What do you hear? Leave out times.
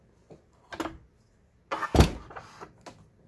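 A few sharp clicks and knocks as a household sewing machine is handled.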